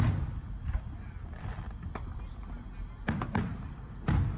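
Aerial firework shells bursting: a sharp boom about a quarter second in, two more in quick succession just past the three-second mark, and another near the end, each trailing off in a low rumble, with fainter pops between.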